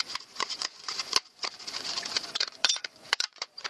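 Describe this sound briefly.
Red-handled aviation tin snips cutting thin sheet metal, trimming the edge of a formed bicycle mudguard: a continuous run of short, crisp snips and metallic crunches.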